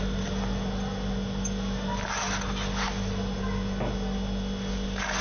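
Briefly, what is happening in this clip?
Slate pencil pieces being handled in small clay diyas: about five short, scratchy clinks and scrapes.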